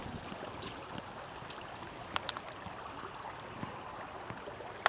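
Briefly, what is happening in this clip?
Shallow brook running over stones in a steady wash, with a few sharp clicks and taps.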